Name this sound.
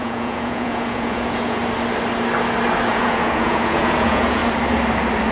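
machine hum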